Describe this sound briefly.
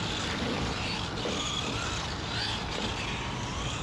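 Traxxas 4-Tec 3.0 '35 Hot Rod RC truck driving on asphalt: the electric motor whines, rising and falling in pitch with the throttle, over steady tyre and drivetrain noise.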